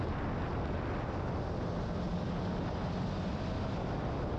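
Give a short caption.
Wind rushing over the microphone of a moving motorcycle, with the bike's engine running steadily underneath.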